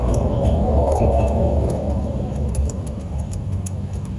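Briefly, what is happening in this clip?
A socket ratchet clicking and rattling as it unscrews a spark plug from the cylinder head of a 1981 Yamaha XV750 Virago: a run of short, irregular metallic clicks over a low rumble.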